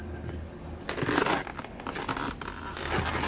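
Inflated latex twisting balloons being handled: the balloons rub and squeak against each other and the hands in short, irregular scratchy noises.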